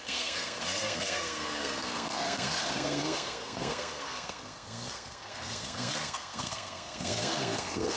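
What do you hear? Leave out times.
Off-road dirt bikes passing one after another on a dirt trail, their engines revving up and down as each rider goes by, one after another through the whole stretch.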